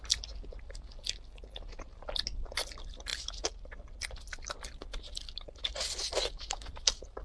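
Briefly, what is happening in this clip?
Close-miked eating of pork tail: biting and wet chewing of skin, meat and gristle, heard as a dense run of short smacks and clicks.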